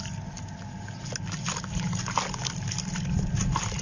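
Hands crumbling a lump of dried mud into a bucket of water: crunching and crackling with small splashes, the crackles coming thicker in the second half, over a steady low rumble.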